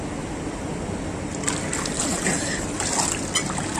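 Swimming pool water splashing and sloshing as a swimmer surfaces at the pool ladder. The splashing starts about halfway through, over a steady background hiss.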